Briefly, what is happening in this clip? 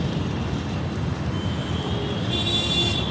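Street traffic.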